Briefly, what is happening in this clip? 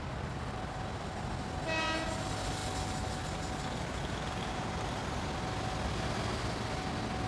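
KRL commuter electric train approaching at low speed with a steady running rumble.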